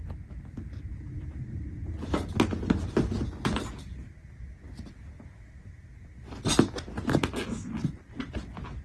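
Maine Coon mix cat's paws and claws scrabbling and scuffing on a padded bench seat as it spins after its tail, in two bursts of scratching about two and a half and seven seconds in, with a brief scuff near the end.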